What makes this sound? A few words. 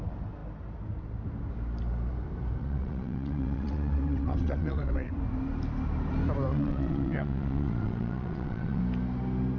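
paper bag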